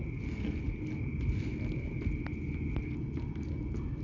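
Fried tempe being smashed into chilli sambal with a wooden pestle in a clay mortar: quiet, soft squashing, with two light clicks in the second half.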